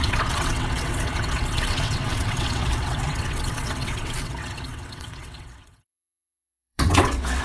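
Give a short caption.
Water running from a bathroom tap into the washbasin for most of the stretch, steady.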